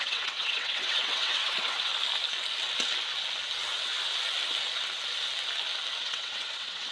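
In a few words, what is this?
frying food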